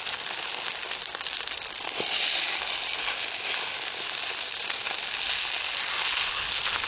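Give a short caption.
Food sizzling in a frying pan.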